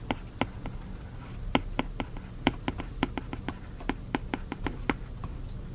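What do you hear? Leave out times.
Apple Pencil tip tapping on an iPad's glass screen while handwriting: a quick, irregular run of sharp clicks as each stroke of the characters is made.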